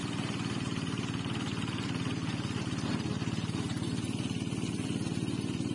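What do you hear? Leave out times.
Portable engine-driven rice thresher running steadily while threshing rice stalks, a continuous even engine and machine drone with no change in speed.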